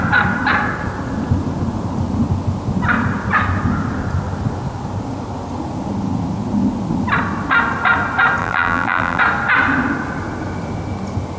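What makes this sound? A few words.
turkey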